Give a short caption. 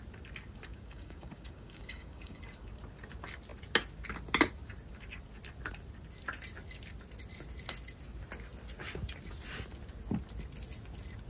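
Two tabby cats eating a mix of wet food and dry kibble, with faint, irregular chewing and crunching and a few sharper, louder crunches now and then.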